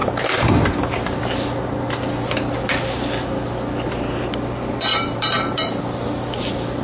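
A saucepan and utensils handled on a glass-top stove: a soft knock about half a second in, then a quick run of light, ringing metallic clinks about four and a half seconds in, over a faint steady hum.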